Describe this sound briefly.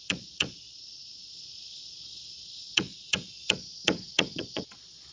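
A steady high-pitched insect chorus, crickets by the sound.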